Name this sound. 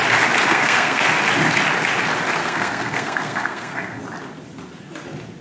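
applause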